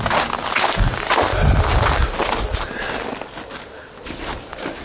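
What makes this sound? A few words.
footsteps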